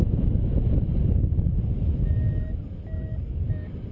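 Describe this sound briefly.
Airflow rushing over the microphone of a paraglider pilot's camera in flight, a steady low rumble.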